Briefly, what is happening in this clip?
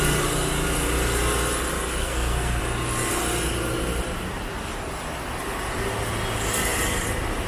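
Street traffic passing on the adjacent road: engines and tyres of cars and buses make a steady rumble.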